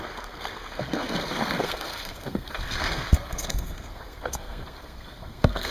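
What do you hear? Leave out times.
Water splashing against a sea kayak's hull as it is paddled.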